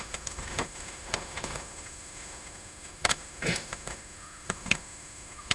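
Irregular knocks, taps and rustles from handling a fish and a nylon gill net against a wooden boat's hull, about a dozen short sharp sounds spread unevenly. A steady high-pitched drone runs underneath.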